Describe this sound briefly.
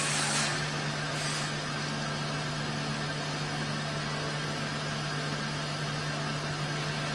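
Okuma MU-500 universal vertical machining center running during a boring operation with a long tool.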